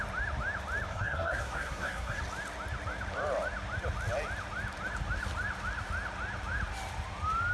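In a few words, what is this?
siren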